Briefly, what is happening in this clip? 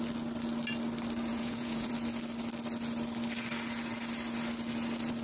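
Egg-battered slices of meat sizzling in oil in a nonstick frying pan, with a few light taps of wooden chopsticks against the pan as the slices are nudged and turned. A steady low hum runs under the sizzle.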